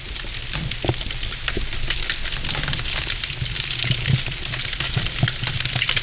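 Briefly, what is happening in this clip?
Wood fire in a fireplace crackling: a dense run of small sharp crackles with a few louder pops, over a faint low hum.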